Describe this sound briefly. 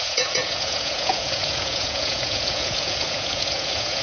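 Onion-tomato masala sizzling steadily in hot oil in an aluminium pot.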